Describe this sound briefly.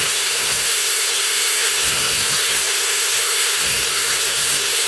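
Corded electric drill running a blunt twist bit through the sheet-metal front guard of a Toyota Prado 90 Series.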